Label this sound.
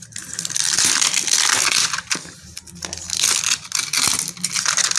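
plastic wrap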